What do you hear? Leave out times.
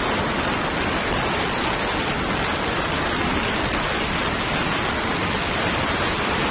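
Loud, steady rush of wind buffeting a microphone on a motorcycle moving at highway speed.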